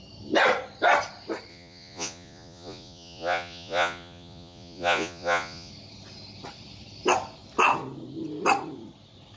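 A dog barking in short, sharp barks, about a dozen, mostly in quick pairs about half a second apart: alarm barking at a stranger arriving.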